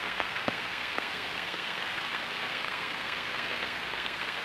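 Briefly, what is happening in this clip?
Steady hiss like falling rain, with a faint low hum underneath that fades and returns.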